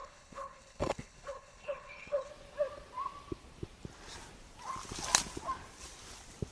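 Hunting dog baying faintly in the distance, a run of short barks about two or three a second with a brief pause midway: a hound giving voice while working a hare. A few faint clicks and one sharper crack about two-thirds through.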